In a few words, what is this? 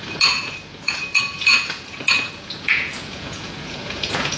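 frying pan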